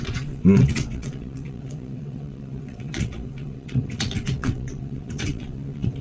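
Irregular clicking of typing on a computer keyboard, with a brief hum of a voice just under a second in.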